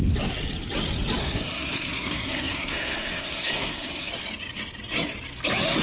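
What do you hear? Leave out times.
Traxxas X-Maxx RC monster truck driving over grass, its brushless electric motor whining and falling and rising in pitch with the throttle, with drivetrain and tyre noise.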